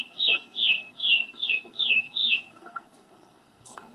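A songbird singing a run of repeated down-slurred chirps, about two and a half a second, that stops after about seven notes.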